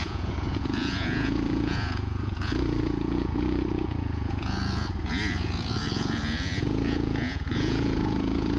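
Honda XR200 dirt bike's single-cylinder four-stroke engine running under way on a trail, its pitch rising and falling as the throttle is worked. The engine eases off briefly about seven seconds in.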